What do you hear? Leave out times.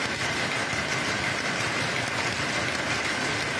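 A shed full of power looms running together: a loud, dense, unbroken mechanical clatter of many looms beating at once, with a steady high whine running through it.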